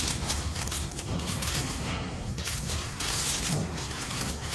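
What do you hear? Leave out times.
Plastic 6x6 speed cube being turned fast by hand, its layers clicking and clacking in a rapid, uneven stream.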